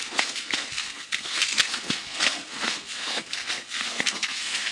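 Hands stirring and squeezing crumbly fishing groundbait in a plastic basin, working in a little liquid halibut flavouring: a continuous gritty rustle of many small crackles.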